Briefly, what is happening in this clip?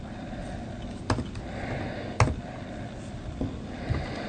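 Typing on the butterfly-switch keyboard of a 2016 MacBook Pro.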